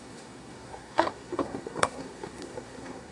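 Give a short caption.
Scattered clicks and knocks of kitchen work with utensils, bunched in three short flurries, over a steady electrical hum.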